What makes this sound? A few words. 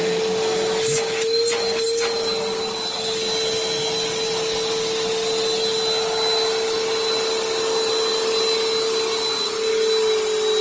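vacuum cleaner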